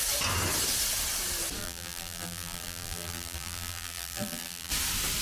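Steady hiss, with a loud knock just under half a second in and a smaller one about four seconds in.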